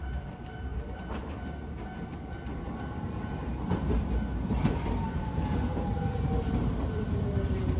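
Hiroshima Electric Railway 3800-series tram approaching and slowing into a stop, growing louder as it nears. A whine falls slowly in pitch as it slows, with a few clacks of the wheels over the rail.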